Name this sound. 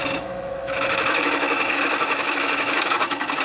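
wood lathe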